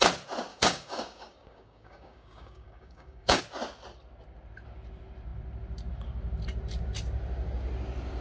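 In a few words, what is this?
pistol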